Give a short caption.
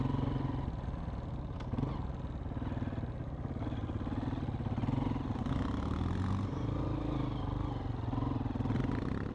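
Honda CRF230F dirt bike's single-cylinder four-stroke engine running under the rider as it is ridden along a trail, the throttle rising and falling.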